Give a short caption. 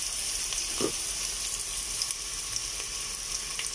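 Chopped onion and garlic sizzling steadily in hot oil in a metal pot.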